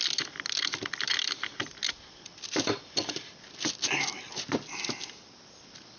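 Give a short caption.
Metal clicking and rattling as a bolt is unscrewed from a T-nut set in wood.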